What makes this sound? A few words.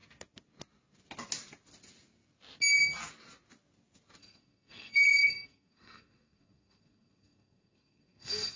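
parakeet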